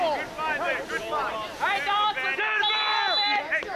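Crowd of sideline spectators talking and calling out over one another, with a steady high held tone for about half a second around three seconds in.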